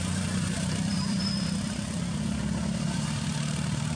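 A motor vehicle engine idling, a steady low hum.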